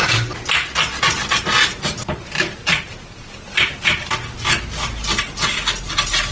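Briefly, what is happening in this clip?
Kitchen knife slicing a leek on a cutting board.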